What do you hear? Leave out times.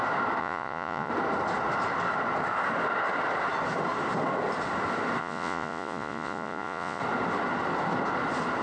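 Electric train of the JR West Sanyo Main Line running at speed, heard from inside the passenger car: a steady rumble of wheels on the rails with a steady high hum over it.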